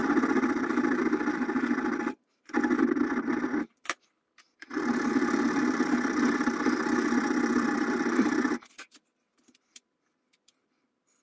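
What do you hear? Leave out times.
Hand file scraping back and forth in a dovetail notch cut into a steel rifle barrel, cutting the seat for a front sight.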